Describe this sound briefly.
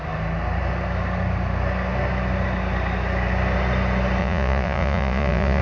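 John Deere front-loader tractor's diesel engine running under load as it drives over and packs down a heap of chopped maize silage.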